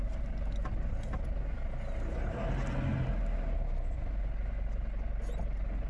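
Passenger van running on the road, heard from inside the cabin: a steady low engine and road rumble with a few light clicks and rattles.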